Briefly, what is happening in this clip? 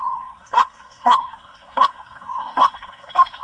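White-breasted waterhen calling.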